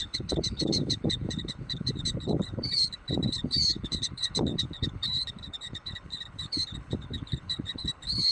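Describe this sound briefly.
Killdeer calling in rapid, repeated high notes that run on almost without pause, over a low, uneven rushing noise that swells and fades irregularly.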